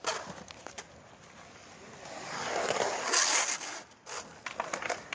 A fs powerslide done with a skateboard on polished concrete, emiting that classic scratchy delicious sound
field, Powerslide, recording, skate, skateboard, skateboarding